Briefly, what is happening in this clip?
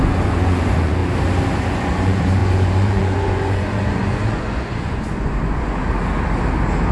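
Outdoor road traffic: a vehicle engine running with a steady low hum.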